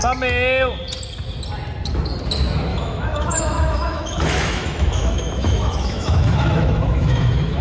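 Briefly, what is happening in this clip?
Basketball game sounds in a large gym: the ball bouncing on the hardwood court as it is dribbled, and players' voices calling out, echoing in the hall.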